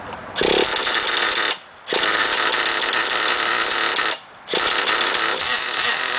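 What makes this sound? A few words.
engine starter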